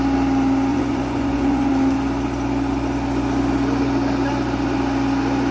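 Heavy diesel engine idling at a steady, unchanging pitch.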